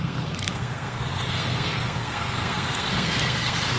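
Steady background rumble with a low hum and hiss, swelling a little midway.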